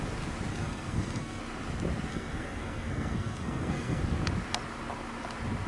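Wind rumbling on the microphone over a steady low hum, with a few faint clicks.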